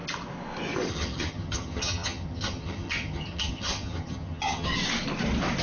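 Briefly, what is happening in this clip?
Close-miked eating sounds: many quick clicks of chewing, with a metal spoon clinking against an earthenware bowl of gomtang.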